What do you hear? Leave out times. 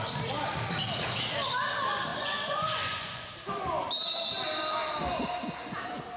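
Basketball game in a gymnasium: a ball bouncing on the hardwood floor among players' and spectators' voices, all echoing in the large hall.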